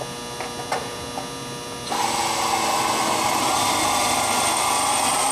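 Pneumatic air drill drilling a pilot hole through a sheet-metal panel: after a couple of light clicks, the drill starts about one and a half seconds in and runs steadily with a high whine, getting louder as it cuts.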